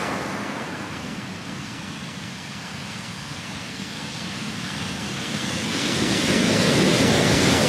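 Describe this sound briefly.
Heavy Mediterranean surf breaking on a sandy beach, the sea still rough after a storm.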